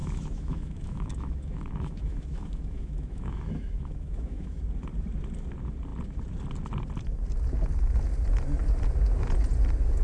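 Off-road 4x4 driving along a dirt trail: a steady low engine and tyre rumble that grows louder about seven and a half seconds in.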